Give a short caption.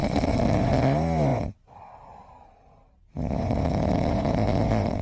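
A tabby cat snoring in its sleep.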